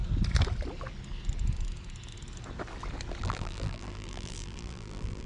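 Wind buffeting the microphone with a low rumble, with scattered clicks and knocks from the spinning reel being cranked and handled as a fish is reeled in.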